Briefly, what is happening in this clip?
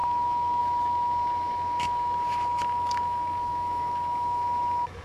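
Steady pure mid-pitched tone from a kit-built audio function generator playing through headphones.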